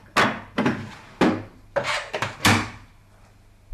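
Wooden clunks and knocks from a wooden machine toolbox cabinet: the slide-out spanner tray is pushed back in and the hinged wooden door is shut. There are about six sharp knocks over the first three seconds.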